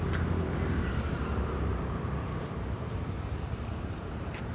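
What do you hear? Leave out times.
Passenger coaches of an express train rolling slowly past on the track, a steady low rumble.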